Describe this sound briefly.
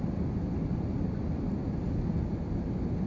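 Inside the cabin of an Airbus A350 climbing just after liftoff: the steady, loud low rush of its Rolls-Royce Trent XWB turbofan engines and airflow.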